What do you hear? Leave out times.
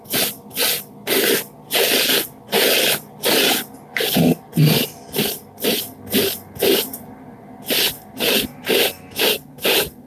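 Hairbrush strokes through short, conditioner-coated curly hair close to the microphone.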